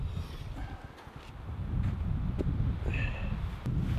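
Wind buffeting the microphone outdoors in the snow: a loud, irregular low rumble.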